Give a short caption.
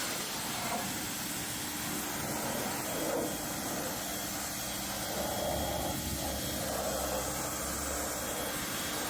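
Craftsman pressure washer running steadily, its motor and pump humming under the hiss of the high-pressure water jet as it sprays a car's wheel and tyre, along the rocker panel and into the wheel well.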